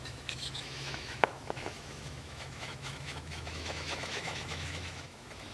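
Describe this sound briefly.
Adhesive being squeezed from a tube and rubbed over a rubber pad that will face a wooden wagon brake block.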